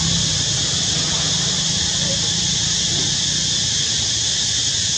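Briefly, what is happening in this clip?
Steady high-pitched insect drone.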